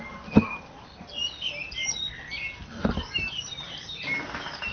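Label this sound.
cleaver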